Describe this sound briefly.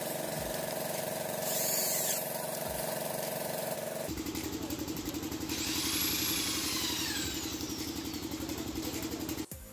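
Corded electric hand drill running as it bores into a polished wooden table top.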